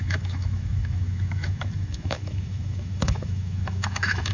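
Small clicks and taps of car wiring and plastic parts being handled by hand, with one sharp click a little past halfway and a quick run of clicks near the end, over a steady low hum.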